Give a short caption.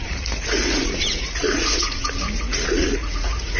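A cow being milked by hand into a small steel pot.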